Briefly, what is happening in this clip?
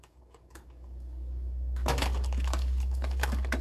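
Plastic appliances and cables clattering and knocking as they are handled and shifted about in a car boot full of scrap electrical items.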